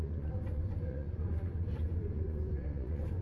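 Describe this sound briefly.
Steady low rumble inside a train carriage as the train runs, with a few faint clicks.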